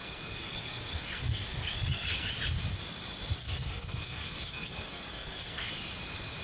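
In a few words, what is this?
insects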